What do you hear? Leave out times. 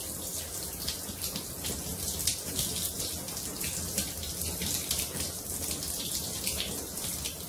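Handheld shower head spraying water in a steady hiss that splashes onto the tiled wall and over hands rubbing under the spray.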